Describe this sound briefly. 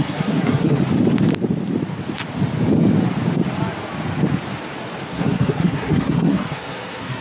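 Wind gusting over the microphone, rising and falling in uneven surges.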